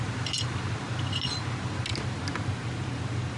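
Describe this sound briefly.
Glock G17 Gen5 pistol being field-stripped by hand: a handful of short, sharp metallic clicks and clacks as the slide and barrel are worked off the polymer frame, over a steady low hum.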